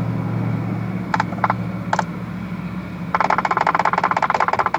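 Laptop keyboard being typed on, faintly: a few single clicks, then a quick, even run of keystrokes from about three seconds in.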